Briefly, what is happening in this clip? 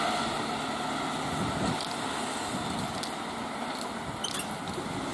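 Keihan 3000-series electric train running through a station at speed: a steady rumble of wheels on rail with motor hum, and a few short high clicks.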